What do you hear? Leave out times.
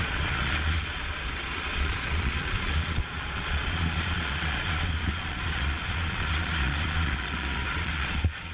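Go-kart engine running hard at racing speed, heard onboard, with the sound dropping away sharply several times as the throttle lifts for corners.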